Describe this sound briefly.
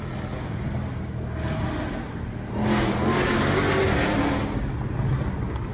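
Dodge Charger V8 engine heard from inside the cabin while driving.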